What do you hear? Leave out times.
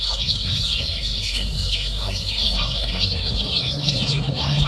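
A brood of newly hatched chicks peeping constantly: a dense chorus of short, high cheeps, each sliding down in pitch. Now and then it is joined by a lower call from the broody hen.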